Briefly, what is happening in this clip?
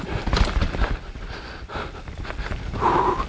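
Mountain bike ridden fast down a rough enduro trail: steady tyre noise on dirt and rock, broken by irregular knocks and rattles from the bike, with the rider breathing hard.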